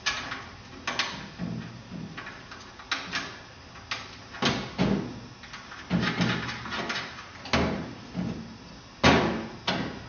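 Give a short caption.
Steel brackets, bolts and a spanner clanking and knocking against aluminium chassis panels as a pedal-box and steering-column bracket assembly is fitted and bolted together by hand.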